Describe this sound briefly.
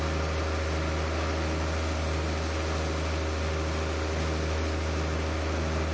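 A large vertical band saw runs steadily as a big log on its carriage is fed through the blade. It makes a loud, constant low hum with a regular pulsing beat.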